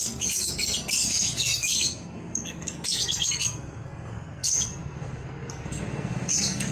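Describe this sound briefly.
Two caged lovebirds, a cobalt and a Batman colour variety, calling back and forth with shrill, short chirps.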